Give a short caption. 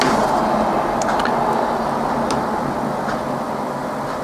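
Steady rushing background noise with about four small sharp clicks from hand-soldering a circuit board, as the soldering iron tip and solder wire touch the board.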